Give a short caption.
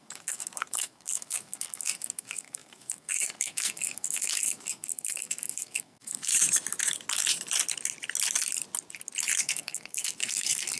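Paper rustling and crinkling in short, irregular bursts as hands fold parchment paper and wrap milk candies in paper wrappers, with a few soft knocks.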